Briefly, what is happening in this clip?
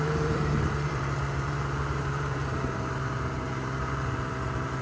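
Snowmobile engine running steadily, its revs rising and falling several times as the throttle changes.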